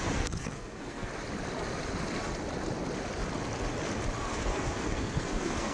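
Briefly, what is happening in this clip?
Fast mountain river rushing and splashing over a shallow rocky riffle, a steady wash of moving water.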